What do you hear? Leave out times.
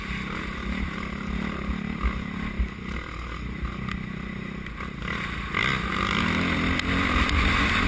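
Motocross bike engine heard from a camera mounted on the bike, the revs rising and falling again and again through the gears on a dirt track, with wind rushing over the microphone.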